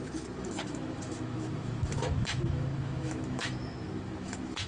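A child jumping in place, her feet landing with four sharp thumps about a second apart.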